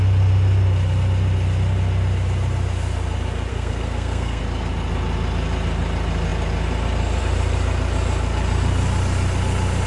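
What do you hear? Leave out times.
Branson compact tractor's diesel engine idling steadily, a constant low hum.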